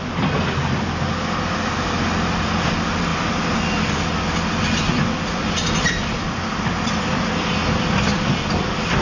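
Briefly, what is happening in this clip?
Hyundai 210 crawler excavator's diesel engine running steadily under load as the machine works and moves on its tracks, with rushing river water beside it.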